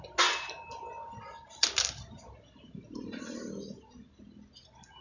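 Handling noise as a canvas work jacket and the phone are moved about: low rustling and bumping, with two sharp knocks about half a second and one and a half seconds in.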